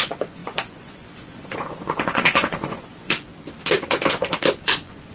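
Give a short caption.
Plastic bottle of glue and liquid-detergent slime mix being shaken by hand: scattered sharp knocks and clicks.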